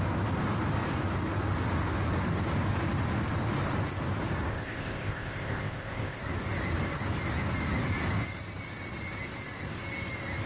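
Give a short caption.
Tank cars of a freight train rolling past: a loud, steady rumble and rattle of steel wheels on the rails.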